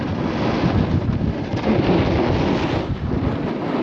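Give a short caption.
Wind buffeting an action-camera microphone at riding speed, mixed with snowboard edges scraping over packed snow, rising and falling with the turns.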